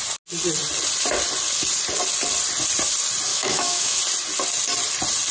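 Shredded cabbage, carrot and green capsicum sizzling in oil in a nonstick wok while a spatula stirs them, with irregular scrapes and knocks of the spatula against the pan. The sound cuts out briefly about half a second in.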